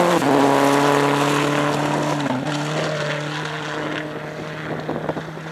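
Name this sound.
rally car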